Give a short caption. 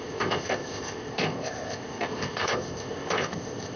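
A steel combination wrench knocking and clanking on the air-line fittings of a Mercedes truck's air dryer.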